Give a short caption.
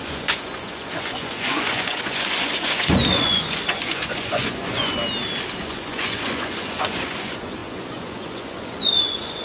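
Forest ambience: a steady, evenly pulsing high insect chorus, like crickets, with a bird repeating short falling chirps, often in pairs. A few dull knocks.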